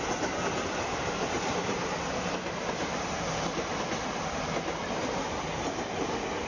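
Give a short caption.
KRL Commuter Line electric multiple-unit trains passing at speed: a steady loud rush of wheels on rail with clickety-clack, in heavy rain.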